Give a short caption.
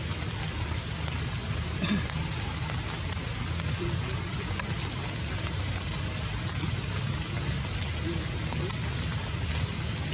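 Rain falling, an even hiss with many small drop ticks, over a steady low rumble.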